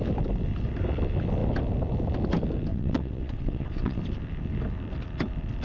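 Steady wind buffeting the microphone on a jet ski, with scattered sharp clicks and knocks from fishing gear being handled.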